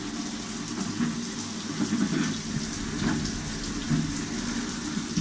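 Shower running, its water spraying onto a tiled floor in a steady hiss, with a few faint knocks.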